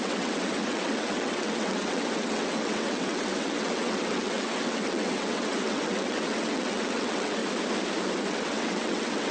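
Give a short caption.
Small river waterfalls pouring over rock ledges into pools: a steady, even rush of falling water that never changes.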